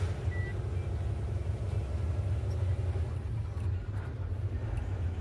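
Heavy goods truck's diesel engine running steadily under way, a deep continuous rumble. A brief hiss comes near the start.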